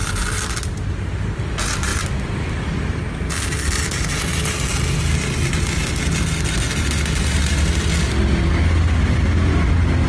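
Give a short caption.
Gasless (flux-cored) MIG welder, a Weldcom Multimag V2000, crackling at the arc as beads are laid on a steel bar.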